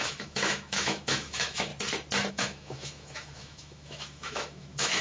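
Tarot cards being handled and laid out: a string of short, irregular card taps and flicks, louder near the end.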